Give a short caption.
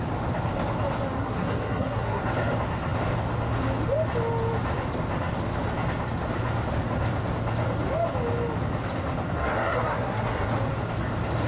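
Electric commuter train running at speed, heard from inside the front car: a steady hum and rumble of motors and wheels on the rails.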